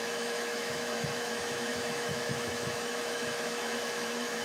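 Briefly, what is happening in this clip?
Shop vac running steadily, drawing vacuum through the perforated table of a homemade vacuum former to suck a heated plastic sheet down over the molds.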